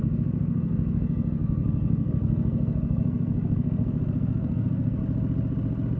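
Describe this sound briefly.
2019 Triumph Street Scrambler's 900 cc parallel-twin engine and exhaust running at low road speed.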